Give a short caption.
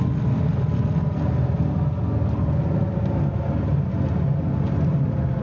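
Single-engine propeller plane's engine and propeller heard from inside the cabin as the aircraft rolls along the runway: a loud, steady drone with a regular low pulsing beat.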